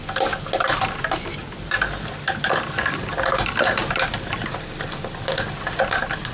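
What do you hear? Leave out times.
Irregular small clicks, taps and rustles of a metal cutting die, cardstock and plastic cutting plates being handled on a craft mat.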